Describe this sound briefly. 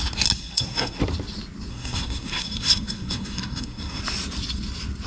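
Hands working a plastic oil filter housing cap.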